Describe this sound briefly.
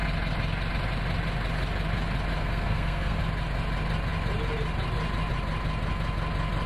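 A motorboat's engine running steadily, a low drone with no change in speed.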